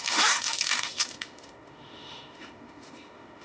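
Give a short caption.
Trading cards and a foil pack wrapper being handled: a few light clicks.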